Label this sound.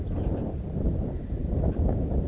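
wind noise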